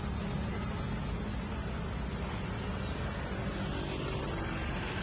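Steady low rumble of motorcycle and vehicle engines running at walking pace.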